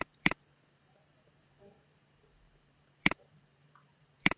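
Computer mouse button clicks: two quick clicks near the start, then single clicks about three seconds in and again near the end.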